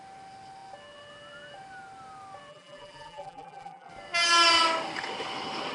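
Level-crossing warning alarm sounding in two alternating tones, each held for under a second. About four and a half seconds in, the approaching inspection train's horn gives one short, loud blast.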